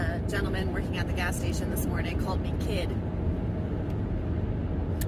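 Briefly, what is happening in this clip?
Steady road and engine rumble of a Dodge Grand Caravan minivan cruising on a highway, heard from inside the cabin.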